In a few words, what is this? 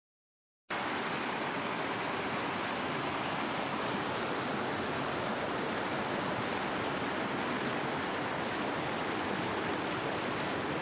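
stream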